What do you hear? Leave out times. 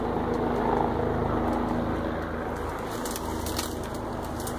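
Helicopter droning steadily, with scattered sharp crackles and snaps over it.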